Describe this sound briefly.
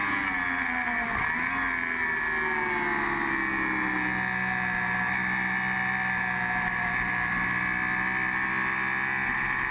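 Sport motorcycle engine running hard on a race track, heard from an onboard camera, with wind rush.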